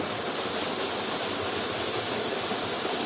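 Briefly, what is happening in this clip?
Small waterfall pouring into a rock pool.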